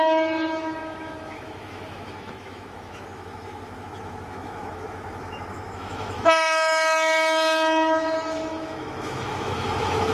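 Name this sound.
train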